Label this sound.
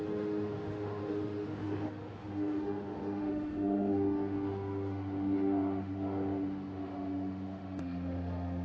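birds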